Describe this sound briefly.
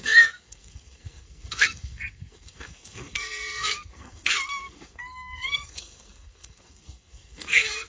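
Fruit bat screeching in distress while caught in a Komodo dragon's jaws.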